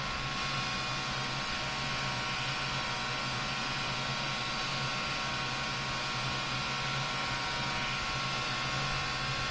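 Steady mechanical hum over an even hiss of noise.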